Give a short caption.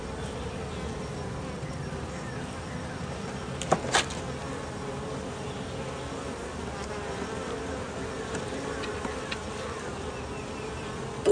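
Steady hum of a honeybee colony buzzing around an opened nuc hive.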